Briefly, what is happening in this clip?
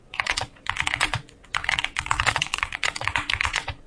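Fast typing on an Epomaker SK64S mechanical keyboard with lubed Gateron Black linear switches.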